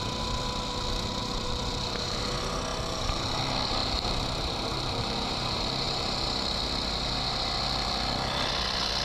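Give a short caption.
Hovercraft's engine and air propeller running steadily under way, heard on board.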